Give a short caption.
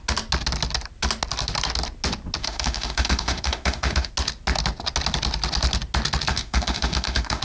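Computer keyboard being typed on fast and without pause, a dense run of key clicks with a few louder strokes standing out now and then.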